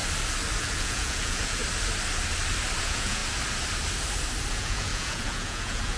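Steady hiss of water running in a thin sheet over the stone paving of the Fontana Ara Pacis, over a low rumble; the hiss thins out about four and a half seconds in.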